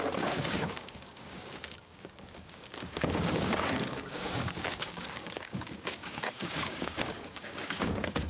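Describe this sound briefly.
Cardboard box scraping and rustling as a steel roof cargo basket is pulled and slid out of it, with knocks and rattles of the metal frame. It comes in three noisy bouts.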